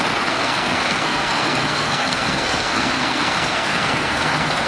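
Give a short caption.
G-gauge model steam locomotive, a Mallet, and its freight train running on the layout track: a steady loud rumble of wheels and drive, with a thin high whine throughout and a low hum that comes and goes.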